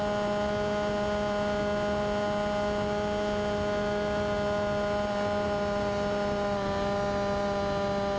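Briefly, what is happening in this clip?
RC model airplane's motor and propeller, heard from a camera on the plane, running at a steady pitch.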